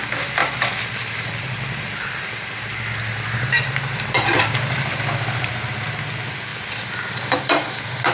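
Batter-coated cauliflower pieces sizzling steadily in hot oil in a frying pan, with about six short clinks and scrapes as a perforated steel strainer scoops them out.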